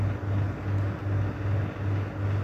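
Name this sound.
boiling syrup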